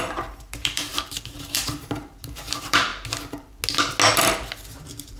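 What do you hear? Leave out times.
A sheet of paper being folded and creased by hand: irregular crackles and rustles, a few of them sharp and loud.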